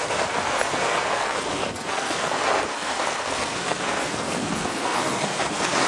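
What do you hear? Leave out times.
Heavy thunderstorm rain and strong gusting wind, a loud steady rush with wind buffeting the microphone.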